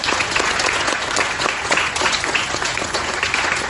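Crowd applauding: many people clapping in a steady round of applause.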